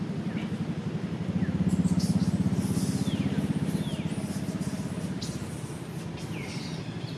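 A small engine running steadily with a fast low throb, with about five short high chirps falling in pitch over it.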